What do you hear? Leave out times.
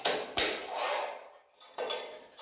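Manual rail tile cutter scoring narrow glazed ceramic wall tiles: scraping strokes of the cutting wheel with sharp snaps and clinks of tile pieces.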